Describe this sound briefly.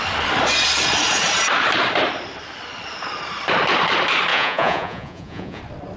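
Hammer striking a tapping block to knock floor planks tight at their joints, in irregular sharp knocks. Between the taps come longer stretches of scraping and rustling as planks are shifted on the foam underlay.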